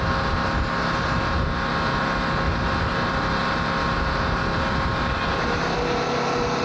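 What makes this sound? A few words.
machine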